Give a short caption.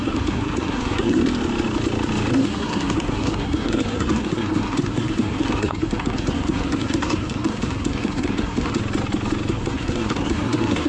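An off-road motorcycle engine running steadily as the bike is ridden along a rough mountain trail, its note shifting with the throttle.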